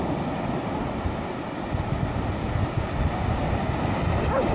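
Wind buffeting the phone's microphone in a steady, rough rumble. Near the end a short pitched, wavering sound cuts in briefly.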